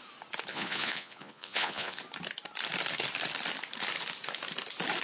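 Plastic packaging bag crinkling and rustling as parts are handled, in irregular bursts that start up about half a second in and get busier in the second half.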